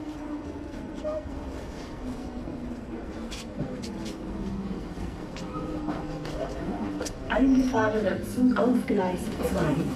Wilmersdorf, Berlin, Deutschland - Track
S-Bahn-stop "Heidelberger Platz". "h2 handyrecorder".